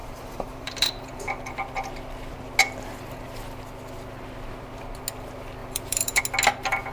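Steel spark plug socket and wrench clinking metal on metal as they are worked down onto a spark plug in a Chevy 350 V8, in scattered light taps with a quicker flurry near the end.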